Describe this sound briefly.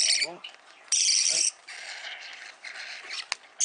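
Hand-fed parrot chicks giving harsh, raspy begging calls while being spoon-fed.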